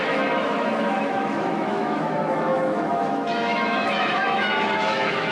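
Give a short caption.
The twelve half-muffled bells of St Paul's Cathedral (Taylor of Loughborough, 1878; tenor about 62 cwt in B flat) change ringing, a continuous stream of overlapping strokes.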